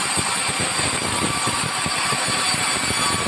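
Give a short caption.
Band sawmill running steadily as its blade cuts lengthwise through a white meranti log.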